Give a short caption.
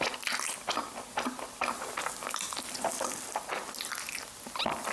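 Close-miked eating of soft Krispy Kreme doughnuts: chewing and biting with many irregular sharp mouth clicks and smacks.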